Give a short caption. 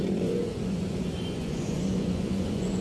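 A motor vehicle engine running with a steady low hum, over street traffic noise.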